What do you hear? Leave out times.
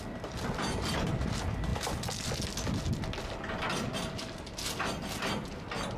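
Container-laden Koki freight wagons rolling slowly along the track during shunting.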